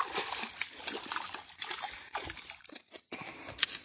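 Hooked oscar thrashing at the water's surface on a fishing line, making irregular splashes and sloshes as it is pulled in, with a brief pause about three seconds in.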